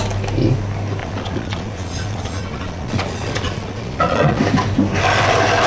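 A few light plastic clicks, then from about five seconds in a plastic toy car-carrier truck loaded with small toy cars rolls across a tiled floor, its wheels rattling and rubbing on the tile.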